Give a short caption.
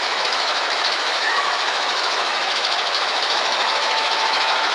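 Rocky Coaster roller coaster train climbing its lift hill, with a steady, rapid clatter from the track and lift.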